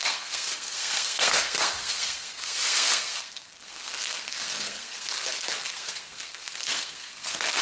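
Bubble wrap and plastic sheeting crinkling and crackling in irregular sharp bursts as they are pulled and handled.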